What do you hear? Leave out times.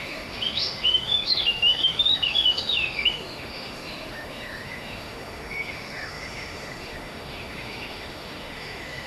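Songbirds singing in three bouts of rapid high chirping notes over a steady background hiss.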